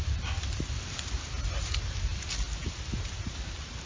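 A steady low rumbling roar, like the roaring of a jet engine and way too loud for where it is, with a few faint rustles and clicks over it.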